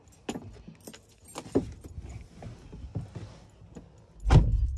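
Keys jingling and knocks of someone climbing into a vehicle, then a heavy thump of the car door shutting about four and a half seconds in.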